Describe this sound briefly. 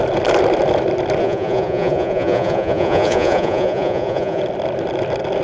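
Mountain bike riding over a dirt trail: a steady mechanical buzz with occasional sharp knocks and rattles from the bike.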